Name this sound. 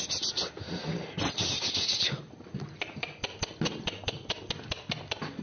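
sheep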